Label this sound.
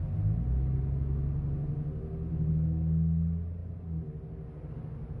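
engine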